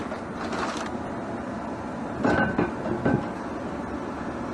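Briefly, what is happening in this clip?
Cooking and handling sounds over a steady hiss: a short high beep.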